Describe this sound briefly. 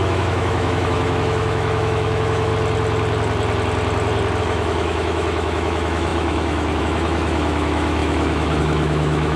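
Straight-piped exhaust of a Dodge Challenger SRT Hellcat's supercharged 6.2-litre HEMI V8 idling steadily while the engine warms up from cold.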